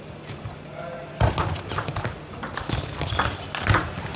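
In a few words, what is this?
table tennis ball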